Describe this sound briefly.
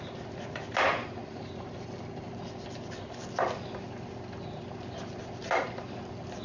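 Kitchen knife slicing through a tomato and knocking on a wooden cutting board.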